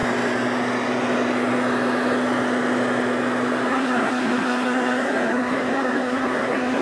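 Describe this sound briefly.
Engine-driven mist sprayer blowing insecticide mist out of its nozzle.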